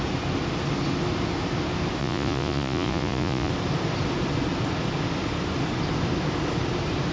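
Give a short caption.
Steady, unchanging fan-like hum of stationary EH200 and EF64 electric locomotives idling in a depot shed, strongest low in pitch.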